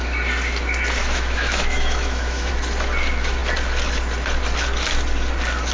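Rustling and light crackling of thick, waxy Hoya cardiophylla leaves and vines being handled and unwound from their supports, with a couple of sharper clicks, over a steady low hum.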